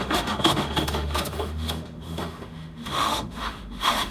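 Metal hand plane with a freshly sharpened blade taking quick short strokes against the grain of a wooden block, shaving the wood; the strokes come in two runs with a quieter lull about halfway. It cuts smoothly, the sign of a keen edge.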